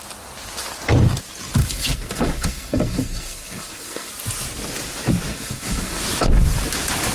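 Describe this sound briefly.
Car doors shutting.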